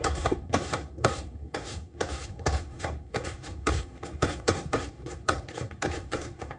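Raw potato slid again and again across the blade of a plastic mandoline slicer, cutting a slice on each stroke, about two strokes a second, stopping near the end.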